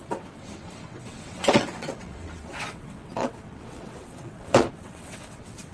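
Short clacks and knocks of a hard plastic tool case and the tool pieces in it being handled, about six in all. The loudest come as a double about one and a half seconds in and a single sharp one about four and a half seconds in, over a steady low hiss.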